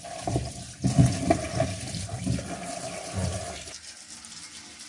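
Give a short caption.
Tap water running into a stainless steel bowl.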